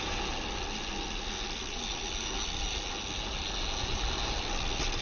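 Wind rushing over the microphone of a road bike descending at speed, with a heavy low rumble. A couple of light clicks come near the end.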